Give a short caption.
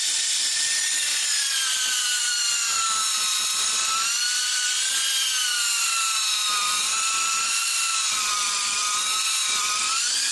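Electric polisher running with its pad pressed on wet car windscreen glass to polish out scratches: a steady motor whine whose pitch wavers slowly up and down.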